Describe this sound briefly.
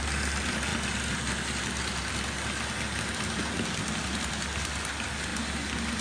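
OO scale model diesel train running on the layout track.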